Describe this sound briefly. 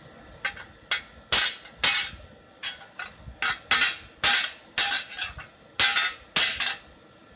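Hand hammer striking hot steel plate on an anvil to shape a small shield.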